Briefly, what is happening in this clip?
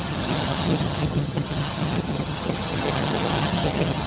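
Howrah–Malda Town Intercity Express passenger train running, a steady rumble of wheels on rails with rushing air and scattered knocks.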